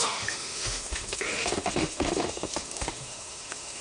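Foam pool-noodle water blaster being worked with a bucket of water: a crackly hissing of water with scattered short knocks and clicks.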